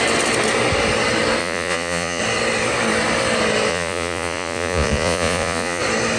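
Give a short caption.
Shark Navigator upright vacuum running steadily while pushed back and forth over a rug.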